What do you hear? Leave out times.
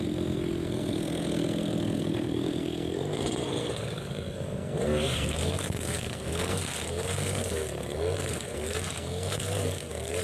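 Backpack brush cutter engine idling.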